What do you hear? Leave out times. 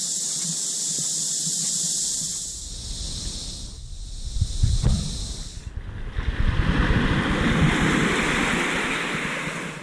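Seaside ambience: a steady hiss of surf and wind, shifting abruptly in pitch and loudness several times.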